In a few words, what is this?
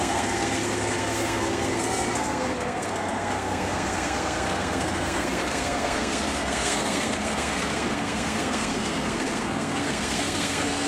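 freight train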